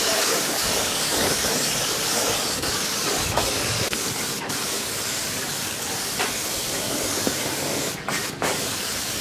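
Compressed-air gravity-feed spray gun spraying a finish coat onto a wooden table: a steady hiss of air and atomised finish, broken off briefly a couple of times near the end as the trigger is eased.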